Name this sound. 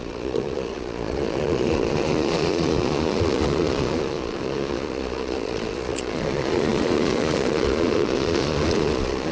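sea waves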